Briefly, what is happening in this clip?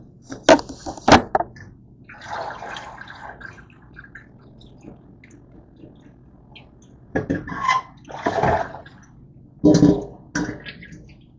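Objects being handled: three loud sharp clacks in quick succession.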